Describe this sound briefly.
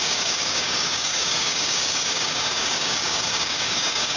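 Loud, steady white-noise hiss, even and unchanging, strongest in the upper range.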